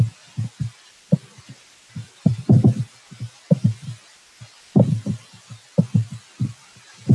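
Soft, low thumps and knocks at irregular intervals, a dozen or so with some in quick clusters, from a computer and desk being handled while a document is paged forward, picked up by a video-call microphone.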